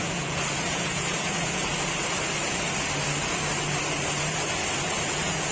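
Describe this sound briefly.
Heavy monsoon rain pouring down in a steady, even hiss.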